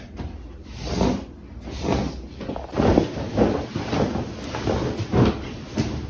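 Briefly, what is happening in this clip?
Bed sheet rustling and swishing as it is shaken out and spread over a mattress.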